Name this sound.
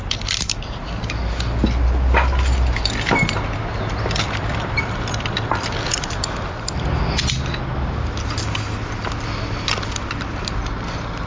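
metal gear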